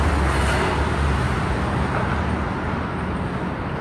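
Steady low rumble, heaviest in the first second and a half and then easing slightly.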